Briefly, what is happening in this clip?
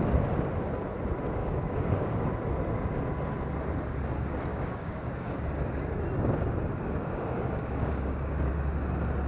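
Steady rumble of travelling along a busy road among motorcycles and traffic: vehicle noise mixed with wind on the microphone.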